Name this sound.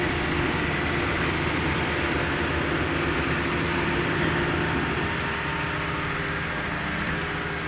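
engine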